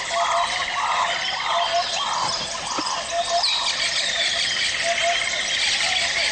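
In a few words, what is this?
birds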